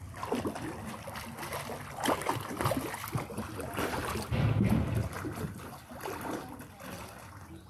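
Pool water splashing and sloshing from a swimmer's arm strokes, in irregular splashes that are busiest through the middle and tail off near the end.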